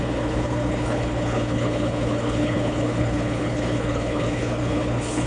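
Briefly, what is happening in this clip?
John Deere 1025R compact tractor's three-cylinder diesel running steadily at a constant pitch while working the backhoe's hydraulics to dig out a tree root, with a few faint knocks.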